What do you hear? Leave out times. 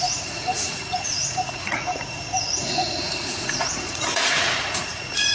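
Outdoor wildlife ambience.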